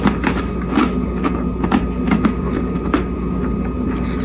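A Cheetos Cheddar Pretzel being bitten and chewed close to the microphone: a string of irregular crisp crunches that thin out after about three seconds.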